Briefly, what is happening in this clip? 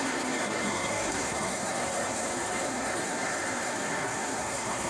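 American W409 two-ram baler running as it compresses old corrugated cardboard into a bale: a loud, steady mechanical drone with several steady tones from its hydraulic power unit.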